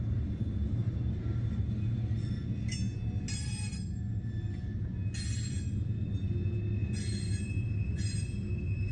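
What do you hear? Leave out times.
Freight cars loaded with gravel rolling past with a steady low rumble of steel wheels on rail.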